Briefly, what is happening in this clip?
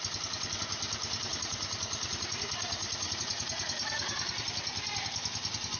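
A 2008 Honda Tiger Revo's 200cc single-cylinder four-stroke engine idling through its stock exhaust, freshly cold-started on the choke. The exhaust beats are rapid, even and steady, a sound called 'garang banget' (really fierce).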